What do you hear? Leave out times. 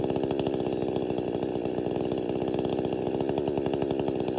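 Stihl MS261C two-stroke chainsaw with a modified muffler, freshly assembled, idling steadily on its own.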